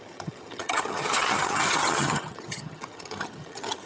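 Clear plastic blister packaging crinkling and clicking as it is handled and a diecast toy Jeep is lifted off it, loudest for about a second and a half in the middle.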